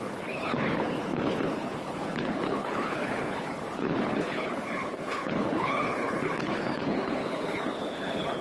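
Aerial fireworks shells bursting: about a dozen sharp bangs, roughly one a second, with crackling between them. A thin whistle slides slowly down in pitch over the last few seconds.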